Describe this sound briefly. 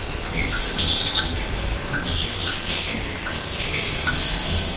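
Woodland birds singing over a steady hiss: scattered chirps and trills.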